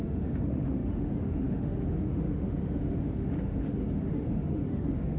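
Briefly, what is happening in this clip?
Steady low rumble inside the cabin of an Airbus A321neo climbing after takeoff: its Pratt & Whitney PW1100G geared turbofan engines at climb power, together with the rush of air past the fuselage.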